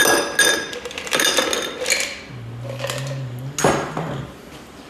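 Ice cubes dropped into a drinking glass, clinking and rattling in quick succession for about two and a half seconds, then one more sharp clink about three and a half seconds in.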